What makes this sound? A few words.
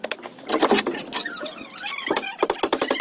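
hammer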